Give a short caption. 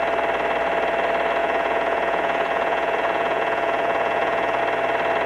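Film projector running behind silent home-movie reels: a steady motor whine with a higher tone above it over an even hiss, unchanging throughout.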